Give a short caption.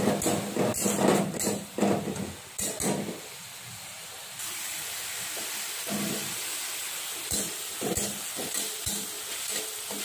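Ginger, garlic and onion paste sizzling in hot oil in a kadai, stirred with a metal spatula that scrapes and knocks against the pan.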